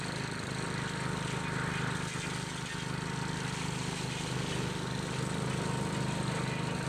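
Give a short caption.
Gravely Commercial 12 walk-behind tractor running steadily under load with its brush hog cutting through a dense pricker bush. A constant engine drone carries a steady high whine.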